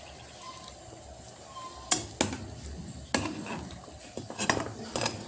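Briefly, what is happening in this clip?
Metal ladle clinking and scraping against a stainless cooking pot while skimming scum off boiling beef shank broth, in scattered sharp clinks.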